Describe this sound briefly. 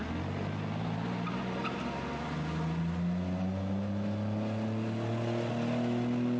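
Engines of two modified Toyota sedans, one after the other. The first runs at steady revs.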